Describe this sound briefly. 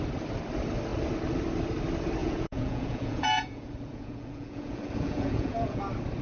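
Coach bus cruising at highway speed, heard from the driver's cab: a steady engine drone with road noise.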